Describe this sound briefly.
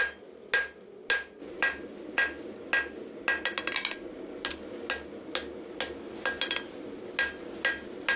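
Hand hammer striking a red-hot steel knife blade on an anvil, each blow with a short ringing note.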